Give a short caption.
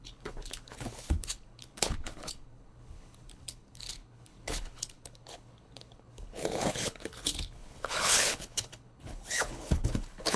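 Sealed cardboard shipping case being opened by hand: packing tape tearing and cardboard flaps rustling, with scattered knocks and scrapes as the boxes inside are handled.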